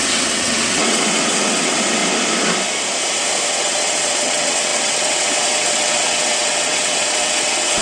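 Shop vacuum running steadily, air rushing through its hose. About two and a half seconds in, a thin whistling tone joins and holds for about five seconds.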